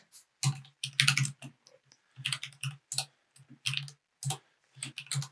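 Computer keyboard being typed on: a run of faint, separate keystrokes in uneven groups, starting about half a second in.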